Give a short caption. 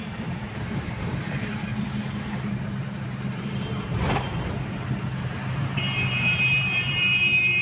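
Steady engine drone and road noise heard from inside a moving car, with vehicle horns honking.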